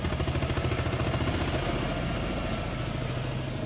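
Diesel tractor engines running hard under full load in a tractor tug-of-war, with a rapid, even chugging.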